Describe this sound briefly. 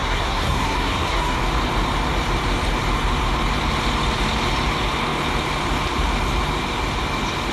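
Class 195 diesel multiple unit drawing slowly towards the platform, its engines running with a steady rumble at an even level.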